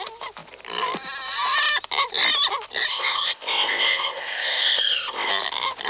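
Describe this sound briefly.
A sow and piglets squealing and grunting: many short, irregular squeals in quick succession, a few sliding sharply down in pitch.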